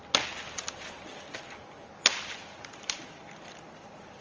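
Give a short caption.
A large Sami leuku knife chopping through dead conifer branches with swing cuts.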